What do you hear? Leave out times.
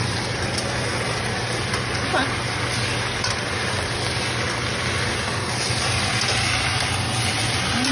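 Fried chicken pieces and sauce sizzling in a nonstick skillet as they are stirred with a plastic spatula, with a scatter of sharp clicks from the spatula knocking against the pan. A low steady hum runs underneath.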